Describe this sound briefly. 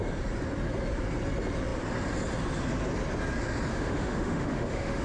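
BNSF freight train rolling past close by, its cars making a loud steady rumble with a thin, steady squeal from the wheels and occasional sharp clacks.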